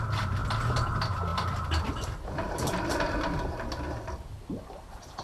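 Electric fishing reel's motor running with a steady hum and a rapid mechanical clicking. The hum stops about two seconds in, leaving scattered lighter clicks.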